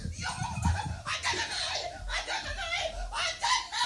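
Indistinct talk and laughter of several people in a room.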